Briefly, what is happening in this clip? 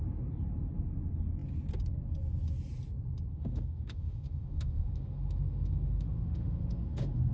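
Honda CR-V driving, with the steady low rumble of engine and tyres on the road and a faint whine that rises in pitch now and then with speed. Scattered light clicks.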